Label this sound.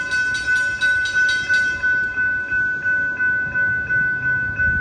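crossing bell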